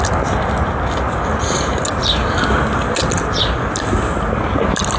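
A person chewing food close to the microphone, with small wet mouth clicks and smacks. A fork clinks sharply against a plate a little past three seconds in, and again more lightly near the end.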